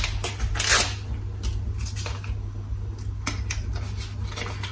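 Light kitchen handling noise: a short rustle about a second in, then a few faint clicks of utensils or packaging, over a low steady hum.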